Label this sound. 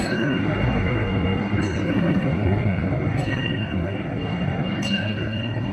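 subway train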